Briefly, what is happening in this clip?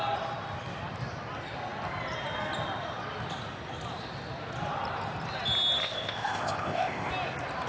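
Indoor volleyball match din in a large echoing hall: many overlapping voices, with occasional sharp volleyball hits and short sneaker squeaks on the sport-court floor.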